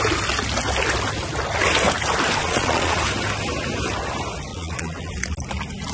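Water splashing and trickling, with a low steady hum underneath.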